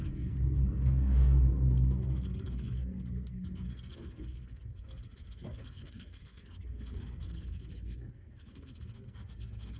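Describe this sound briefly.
Felt-tip marker scratching across paper in repeated short strokes as letters are coloured in, faint.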